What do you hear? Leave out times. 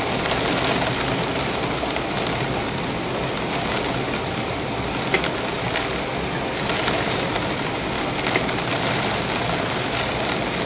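Steady rain in a thunderstorm, an even hiss with a few sharp ticks.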